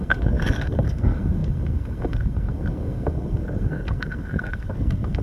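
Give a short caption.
Low wind rumble on the microphone, with scattered small clicks and rattles of metal pliers and a hard-plastic lure being worked out of a small fish's mouth.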